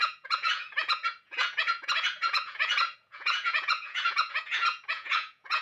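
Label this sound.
junglefowl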